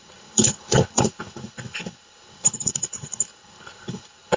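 Computer keyboard keys being typed: three clearer clicks about half a second to a second and a quarter in, then fainter scattered taps, with another near the end.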